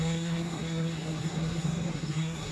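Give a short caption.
Motors and propellers of a 3DR X8 coaxial octocopter buzzing steadily, heard from the camera it carries.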